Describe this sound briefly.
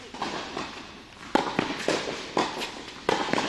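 Tennis balls struck by rackets and bouncing on an indoor hard court during a rally.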